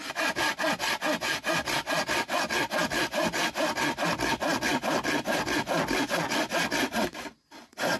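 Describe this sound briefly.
Handsaw cutting a thin wooden board in quick, even back-and-forth strokes.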